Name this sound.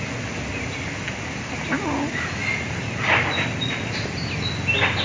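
bird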